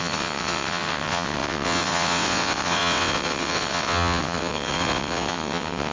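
Steady mechanical noise of a busy factory workshop, with low rumbling about three and a half seconds in.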